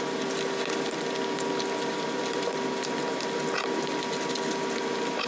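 A few faint, scattered clicks of a metal fork against a dish, over quiet room tone with a faint steady hum.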